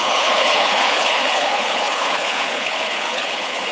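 Part of a seated audience applauding, a steady patter of clapping that slowly tapers off.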